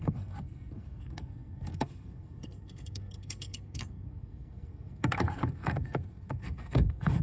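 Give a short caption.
Irregular plastic and metal clicks, knocks and rattles from hands working a power window motor loose and pulling it out of a 2016 Dodge Caravan's door.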